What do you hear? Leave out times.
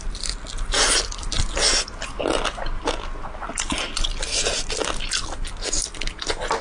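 Close-miked eating: a person biting and chewing chili-coated chicken, pulling meat off a wing, in a steady run of irregular sharp bites.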